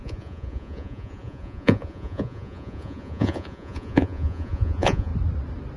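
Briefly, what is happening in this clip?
Plastic trim clips snapping loose as the cover panel at the front of a Tesla Model 3 frunk is pried and pulled off.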